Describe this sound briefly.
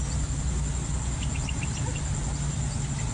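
Outdoor rural ambience: a steady high-pitched insect trill, with scattered short bird chirps and a steady low rumble underneath.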